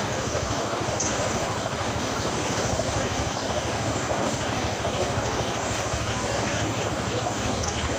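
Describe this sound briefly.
Steady rush of river water pouring over a small rapid along a muddy bank, with faint high chirps scattered above it.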